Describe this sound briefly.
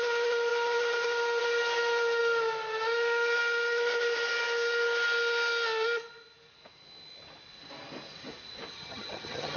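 Steam locomotive whistle on C17 967.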